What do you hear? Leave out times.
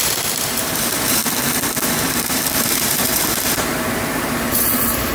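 Wire-feed (MIG) arc welding on steel, heard in several stretches that change abruptly from one to the next.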